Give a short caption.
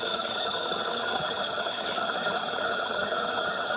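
Dense insect chorus.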